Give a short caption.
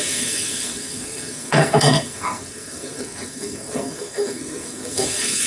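Crêpe batter sizzling on the hot plate of an electric crêpe maker as it is poured and spread with a T-shaped spreader, in several hissing stretches.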